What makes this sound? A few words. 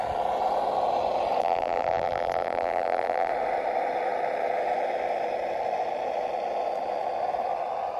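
RC truck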